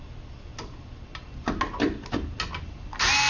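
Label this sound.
power screwdriver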